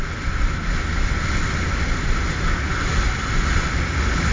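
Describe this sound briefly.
Wind rushing and buffeting over the camera microphone and skis hissing over snow during a fast downhill ski run.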